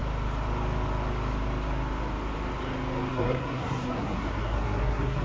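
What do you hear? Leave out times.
Street ambience: a steady low mechanical hum with a deep rumble beneath it, and people's voices in the background.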